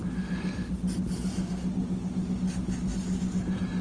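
Wooden graphite pencil scratching on paper in a series of short strokes as lines are drawn, over a faint steady low hum.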